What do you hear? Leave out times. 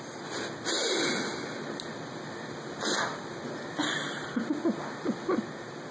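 French bulldog snorting and sniffing at pizza held close to its face.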